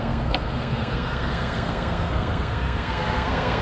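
Steady road noise of traffic passing on the highway.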